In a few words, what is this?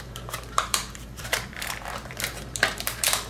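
plastic toy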